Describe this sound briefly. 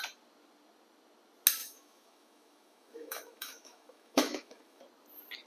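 Several separate sharp plastic clicks and knocks from handling a black trim-line analog desk telephone.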